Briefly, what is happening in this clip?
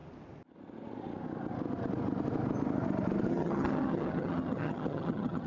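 2024 GasGas GP 300 trials bike's carbureted two-stroke engine revving up and down under load as it is ridden over obstacles.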